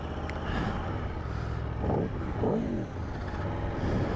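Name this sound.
motorcycle engine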